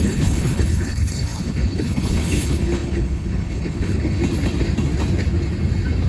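Covered hopper cars and boxcars of a Norfolk Southern freight train rolling past: a steady low rumble of steel wheels on rail, with light clicking over the rail joints.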